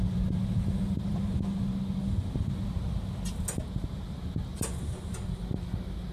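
A zebra finch giving a few short, high chirps about three and a half and four and a half seconds in, over a steady low hum that stops partway and irregular soft low taps.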